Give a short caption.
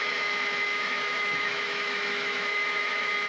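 Electric mixer grinder grinding roasted gram (putani) into a fine powder.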